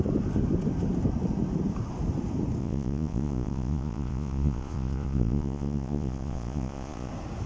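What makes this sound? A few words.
wind noise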